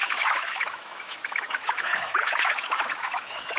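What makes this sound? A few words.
fish splashing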